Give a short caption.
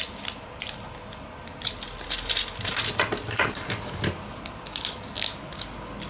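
Lego bricks clicking and tapping on a wooden tabletop as pieces are picked up, set down and pressed together: scattered sharp clicks.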